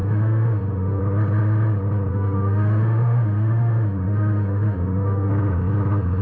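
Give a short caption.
Losi nitro buggy's small glow-fuel engine idling continuously.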